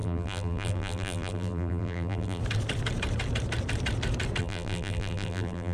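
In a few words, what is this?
ratchet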